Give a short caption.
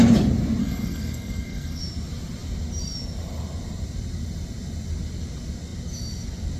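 Two sharp metal clanks from a freight train's boxcar couplers as the cars shift slightly.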